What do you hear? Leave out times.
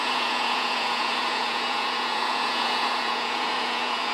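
Drill Master heat gun running on its high setting, blowing hot air over sanded EVA foam to seal it: a steady rush of air with a constant low motor hum.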